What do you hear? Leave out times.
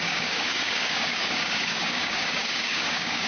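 Water falling and splashing down in a steady, even rush that does not change.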